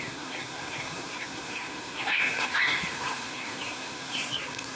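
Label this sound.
dog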